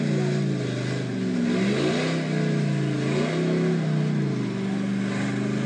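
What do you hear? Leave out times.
Lifted pickup truck on oversized mud tires revving hard as it churns through a mud pit, the engine pitch rising and falling over and over as the throttle is worked.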